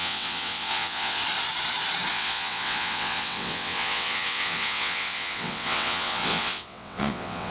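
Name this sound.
steam locomotive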